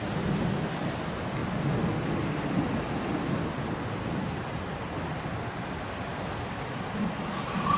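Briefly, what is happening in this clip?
Low, swelling rumble with wind noise on the microphone as a monsoon thunderstorm builds before the rain.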